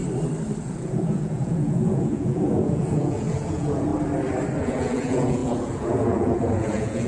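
Loud, steady engine rumble from vehicles, with no sharp breaks.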